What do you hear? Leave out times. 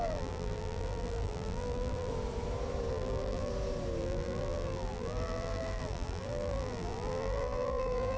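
FPV drone's electric motors whining in flight, the pitch wavering up and down as the throttle changes. There are several louder swells.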